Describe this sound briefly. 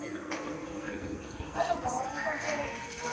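Horror-movie trailer soundtrack played through a smartphone's small speaker: voices.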